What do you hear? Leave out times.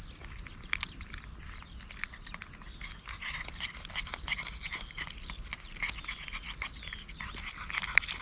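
Domestic cat licking and chewing a treat stick held in a hand: faint, rapid, irregular wet clicks and smacks.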